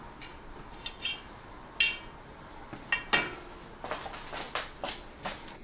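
Scattered metallic clinks and taps of bicycle tools and metal parts being handled on a workbench, a few with a short ring, about a dozen irregular hits.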